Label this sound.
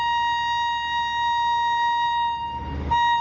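train horn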